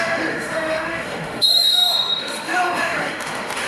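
Shouting from spectators and coaches in a gym, cut across about one and a half seconds in by a single high-pitched blast lasting under a second, a referee's whistle stopping the wrestling.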